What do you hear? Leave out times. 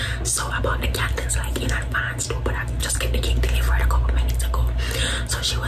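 A woman whispering close to the microphone, talking continuously, over a steady low hum.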